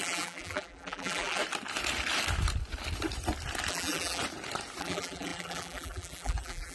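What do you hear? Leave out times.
Parcel wrapping of paper and plastic crinkling and tearing in irregular bursts as it is pulled off a box by hand.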